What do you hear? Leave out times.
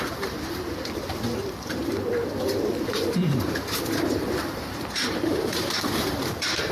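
Domestic pigeons cooing in low, repeated warbles. Scattered short clicks and rustles come from a pigeon being handled.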